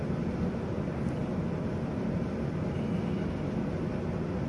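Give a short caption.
Steady low background noise throughout.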